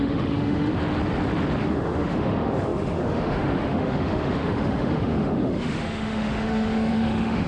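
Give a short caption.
Superbike engine running hard under a rider through a series of bends, its note climbing and dropping as it accelerates and eases off.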